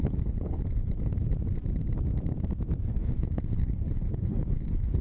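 Wind buffeting the camera microphone: a steady, loud low rumble with no other distinct sound.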